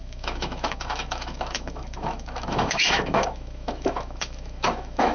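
A camper's exterior compartment access panel being unlatched and lifted off: a string of clicks and knocks, the loudest a scraping rattle about halfway through, then a few sharp knocks near the end.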